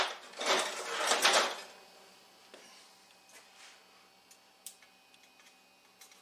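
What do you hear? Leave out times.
Metal elements of a discone antenna clinking and rattling as they are handled and screwed into the hub: scattered light ticks and knocks.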